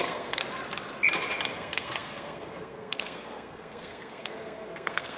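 Ice hockey rink sounds around a faceoff: sticks clacking on the ice and skates scraping, with scattered sharp clicks. A short high steady tone sounds once about a second in.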